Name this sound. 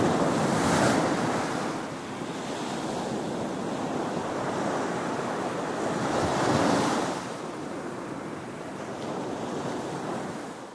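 ocean waves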